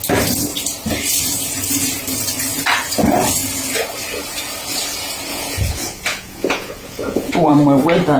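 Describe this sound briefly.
Pots and dishes clattering at a kitchen sink.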